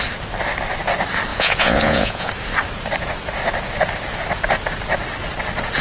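Pen writing on paper: faint, scattered scratching strokes as a word is written out by hand. A brief faint voice-like sound comes about one and a half seconds in.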